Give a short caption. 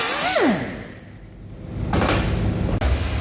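Power-tool and machining sounds in several short cuts, with brief drops between them.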